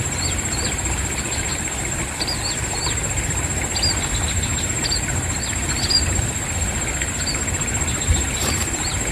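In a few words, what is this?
birds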